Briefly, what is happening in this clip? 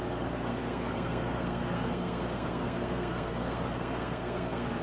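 Steady drone of a ship's engine-room machinery running, a constant hum with no change in level.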